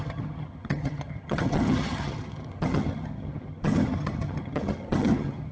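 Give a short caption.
Professional aerial firework shells, up to 4-inch, launching and bursting in quick succession.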